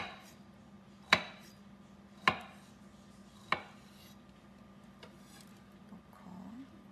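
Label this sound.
knife chopping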